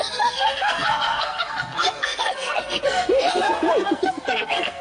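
Several people laughing: short, quick rising-and-falling bursts from more than one voice, overlapping throughout.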